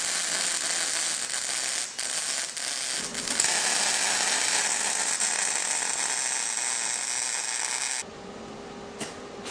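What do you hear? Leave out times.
Electric arc welding on a steel tube frame: a loud, steady hissing sizzle in several runs with short breaks between them.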